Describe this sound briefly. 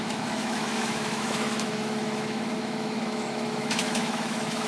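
Amphibious catamaran's engine running steadily as the boat drives on its wheels up a shingle beach.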